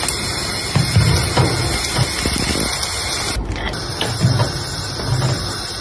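Thick yogurt soup being stirred and ladled in a pan, with irregular low sloshes and plops of the liquid over a steady hiss.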